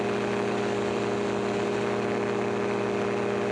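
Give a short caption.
Gyroplane engine and propeller running steadily in flight, a constant drone that holds the same pitch and level throughout.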